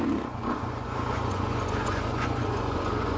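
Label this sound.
motorcycle engine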